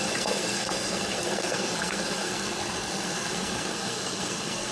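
Pot of water at a rolling boil, bubbling steadily, with a head of cabbage pressed down into it to soften its leaves. A few faint light clicks come in the first couple of seconds.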